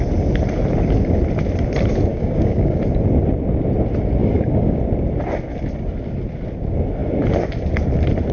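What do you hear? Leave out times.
Downhill mountain bike ridden fast down a rough dirt trail, heard from a helmet-mounted camera: heavy wind rush on the microphone with the bike clattering over roots and rocks, frequent sharp knocks.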